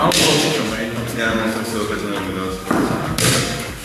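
Sharp knocks of wooden chess pieces set down and chess clocks pressed during fast play: one about a third of a second in and two close together near three seconds, with voices talking between them.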